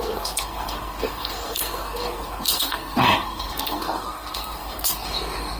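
Irregular small, sharp clicks and taps, about half a dozen, over faint background voices.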